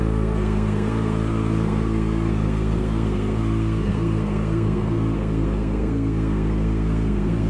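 2008 Yamaha YZF-R6's inline-four engine, fitted with a Two Brothers aftermarket exhaust, idling steadily.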